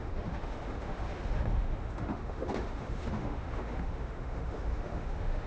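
Outdoor marina ambience: a steady low rumble with a few faint knocks, swelling briefly about one and a half seconds in.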